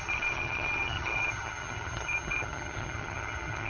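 Radio-control transmitter beeping as its trim buttons are pressed in flight: quick runs of short, high beeps with one slightly higher beep about a second in, a couple more beeps midway, and a new run near the end.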